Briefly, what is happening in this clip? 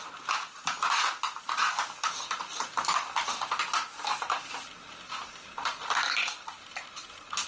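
A dog sniffing hard at a plastic treat puzzle and nosing its plastic cups and lids about. There are many quick clicks, knocks and clatters of hard plastic throughout.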